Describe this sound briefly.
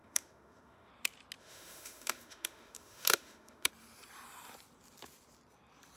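A string of about eight sharp clicks and taps at uneven intervals.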